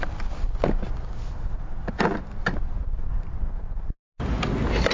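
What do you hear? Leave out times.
Plastic parts of a Bosch GAS18V-12MC cordless dust extractor being handled, with the filter, container and latches giving several clicks and knocks, over a steady low rumble.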